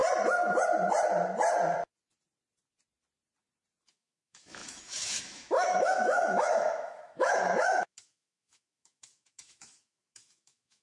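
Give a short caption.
Dogs barking and whining across several short clips.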